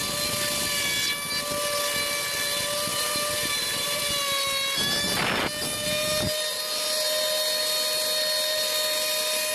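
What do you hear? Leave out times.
CNC router spindle running at a steady high whine while its bit carves MDF, the pitch wavering slightly under the cutting load.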